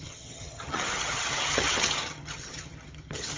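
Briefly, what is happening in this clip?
Cardboard shipping box being torn and pried open by hand: flaps scraping and rustling, with two sharp knocks.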